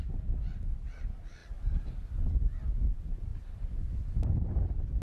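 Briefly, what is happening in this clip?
Wind buffeting the microphone in a loud, gusting rumble.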